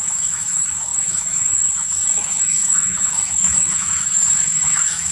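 Insects in the surrounding vegetation giving a steady, high-pitched drone: one unbroken whining note.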